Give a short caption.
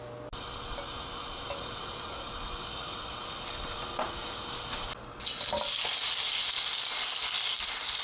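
Wooden spoon stirring wet kimchi pancake batter in a glass bowl: scattered soft scrapes and clicks over a faint steady hum.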